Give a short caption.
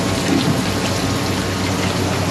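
Mutton, onions and masala sizzling in an open pressure cooker over the heat: a steady frying hiss with a low hum beneath.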